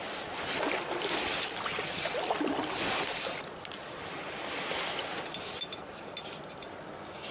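Small river's current flowing, an even rushing noise that swells and fades, with a few faint clicks about three and a half and five and a half seconds in.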